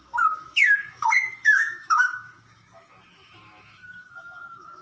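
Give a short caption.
Caged songbird singing.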